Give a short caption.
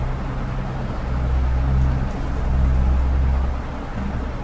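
Steady low hum with a noisy rumble under it, swelling and easing slightly in level, with no speech.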